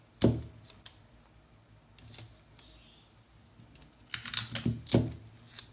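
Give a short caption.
Paper pattern pieces being handled and stuck down on a table.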